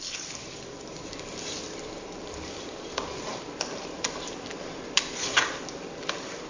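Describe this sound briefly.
Silicone-coated whisk stirring thick cake batter in a stainless steel bowl, with soft scraping and small clinks against the bowl.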